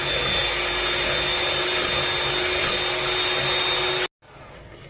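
Electric hand mixer (Bajaj Majesty HM01) running at a steady speed, its beaters whipping liquid cream in a steel bowl. The motor's whine is even and cuts off abruptly about four seconds in.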